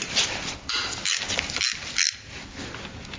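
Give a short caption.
Socket wrench on an extension bar working the valve-cover bolts on a Yamaha XT500's cylinder head: irregular metallic clicks and light clinks as the bolts are loosened.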